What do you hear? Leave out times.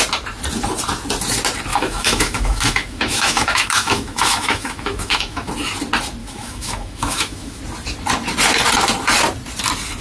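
A sheet of paper being folded and creased by hand into an origami model: faint rustling and crisp crackles in irregular clusters.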